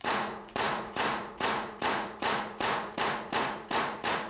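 Rapid fire from an XBG BB pistol converted to run on high-pressure air from a bulk tank: about a dozen sharp pops, two to three a second, each with a short echo. The shots stay even in strength, a sign that the bulk-fill air holds its pressure under fast shooting where a CO2 cartridge would freeze up and lose velocity.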